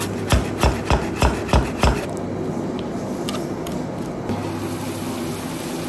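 Chef's knife chopping fresh herbs on a wooden cutting board: six sharp, even strokes about three a second, stopping about two seconds in. Near the end a steady hiss from the hot pan sets in as its lid comes off.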